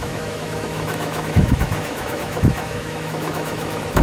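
Dull knocks from parts being handled in a car's engine bay: two close together about one and a half seconds in, another a second later, and the loudest near the end. Under them runs a steady low mechanical hum, like an engine idling.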